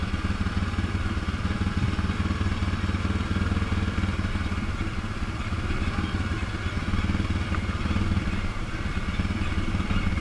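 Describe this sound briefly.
ATV engine running steadily while riding along an off-road track, heard from the rider's helmet, a continuous low drone with irregular low thumps.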